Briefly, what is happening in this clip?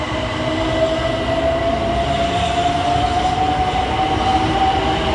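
Southeastern Class 375 Electrostar electric multiple unit pulling out, its traction motors giving a whine that rises slowly in pitch as it accelerates.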